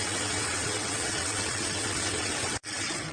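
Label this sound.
mixer grinder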